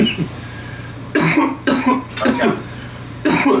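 A man coughing in a run of separate harsh coughs, with a last bout near the end: coughing brought on by a hit of cannabis smoke from a water pipe.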